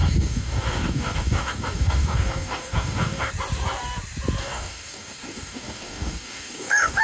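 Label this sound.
rooster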